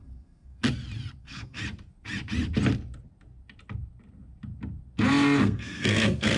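A cordless drill/driver runs in short bursts, driving screws into wooden trim. Clicks and knocks of handling come between the bursts, and the loudest bursts come near the end, the motor's pitch rising and falling as the trigger is squeezed.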